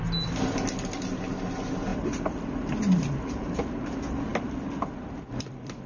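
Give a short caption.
Chopsticks clicking and scraping against a stainless-steel pot as instant noodles and seasoning are stirred, over a steady low hum.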